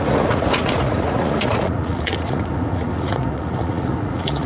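Steady low rumble inside a taxi's cabin, with scattered light clicks and rustles of someone rummaging through a bag for a phone. The sharpest click comes a little over two seconds in.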